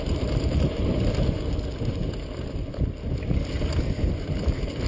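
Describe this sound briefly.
Mountain bike riding down a dirt singletrack: steady wind rumble on the microphone and knobby tyres rolling over the trail.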